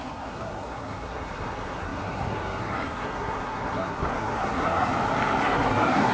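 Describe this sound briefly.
Road traffic: vehicles passing along a street.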